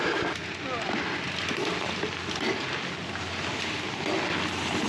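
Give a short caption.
Fezzari La Sal Peak mountain bike being ridden along a dirt trail and through berms.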